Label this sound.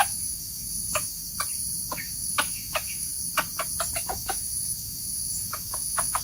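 rooster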